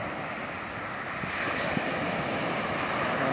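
Ocean surf breaking and washing up onto a sandy beach: a steady rush of waves, with wind.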